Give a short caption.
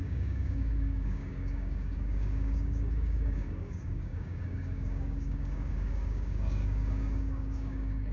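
Double-decker bus engine heard from inside the upper deck.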